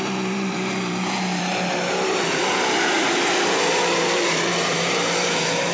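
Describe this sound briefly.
Pro stock semi's diesel engine running hard under full load while pulling a weight-transfer sled.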